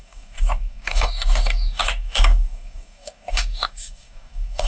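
Computer keyboard being typed on: irregular key clicks coming in short clusters.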